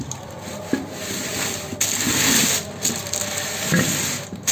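Small plastic fittings and tubing of a reverse-osmosis water purifier being handled during assembly: scattered clicks and rustling, with a hissy rustle about one and a half seconds in and a sharp click about three and a half seconds in.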